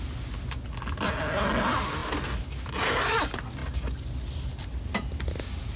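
Zipper on a fabric pet-carrier backpack being pulled open in two long rasping strokes, about a second and a half and three seconds in, with a few sharp clicks of the zipper pull and carrier around them.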